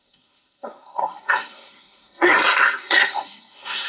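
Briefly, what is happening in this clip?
Diced red onions sizzling in hot ghee in a frying pan. Spatula and steel bowl knock and scrape against the pan as the onions are tipped in and stirred.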